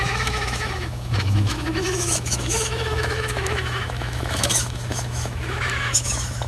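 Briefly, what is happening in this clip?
Irregular clicks, knocks and scrapes of RC rock crawlers' tyres and chassis working over granite boulders, with no steady motor whine standing out.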